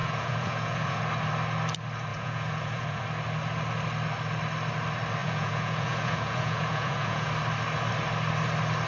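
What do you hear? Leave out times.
John Deere combine harvester working a barley field: a steady machine drone from its engine and threshing gear, growing slowly louder as it comes closer.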